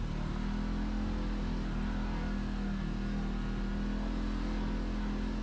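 Side-by-side UTV engine running at a steady pitch as the machine drives along.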